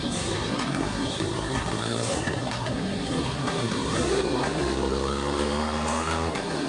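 Pit bike engine heard from onboard at racing speed, revving up and down through corners. The pitch drops sharply about two and a half seconds in and again near the end, then climbs again as the throttle reopens.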